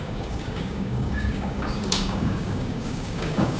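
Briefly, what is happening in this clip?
Meeting-room noise during a silent vote: scattered short knocks and clicks of people shifting at a table, over a steady low room background with faint murmured voices.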